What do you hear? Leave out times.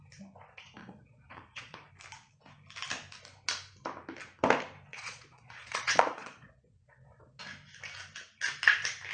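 Close-up eating of cooked king crab: irregular cracking and snapping of crab-leg shell and wet chewing.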